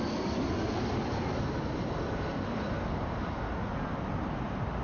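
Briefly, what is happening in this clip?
Jet airliner passing low overhead on final approach to land.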